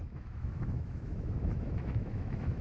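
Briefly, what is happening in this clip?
Wind blasting on a GoPro's microphone while skiing down a groomed piste, a loud steady low rush. Over it, the skis' edges scrape and hiss on the packed, corduroy snow in irregular strokes as the skier turns.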